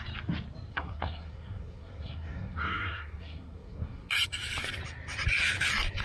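Harsh, cawing bird calls: one short call about three seconds in and a denser run of calls near the end, with a sharp clatter just after four seconds.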